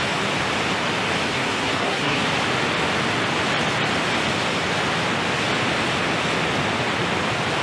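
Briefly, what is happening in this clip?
A loud, steady rushing noise, even and unbroken, with no tones, rhythm or separate events.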